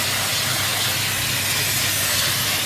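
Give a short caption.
Handheld steam nozzle of a Scarpavapor shoe steam-cleaning station hissing as it jets steam onto a shoe.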